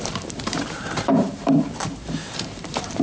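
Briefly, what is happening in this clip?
Footsteps and irregular wooden knocks and thuds as workers carry and set down wooden tubs.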